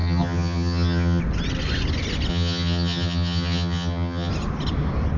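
Small birds chirping and twittering throughout, with quick trilled runs of high notes, over a steady low background rumble.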